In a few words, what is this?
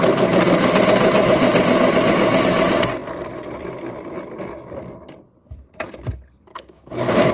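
pencil sharpener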